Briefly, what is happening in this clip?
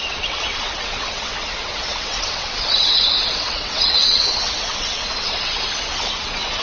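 Forest ambience: several small birds chirping and calling in short, high phrases, scattered irregularly, over a steady background hiss.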